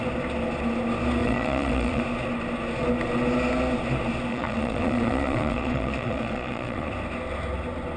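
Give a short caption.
Stock rod race car's engine heard from a camera on its bonnet: running at low revs.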